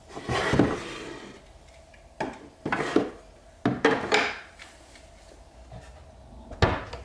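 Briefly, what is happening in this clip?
Handling noises in a woodshop: scattered knocks and clatter of wooden pieces and hand tools.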